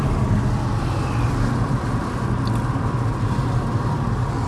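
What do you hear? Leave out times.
Road and engine noise of a moving car heard from inside the cabin: a steady low rumble.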